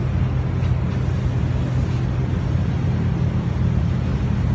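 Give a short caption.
Steady low drone of an engine running at a constant speed, with no change in pitch or level.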